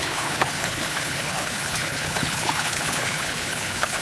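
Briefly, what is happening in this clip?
Water pouring steadily into a woven bamboo basket full of small tengra catfish, with scattered splashes and light knocks as a plastic colander scoops fish out of the water.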